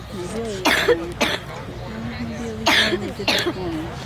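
A person coughing: four short coughs in two pairs, about two seconds apart, over faint background voices.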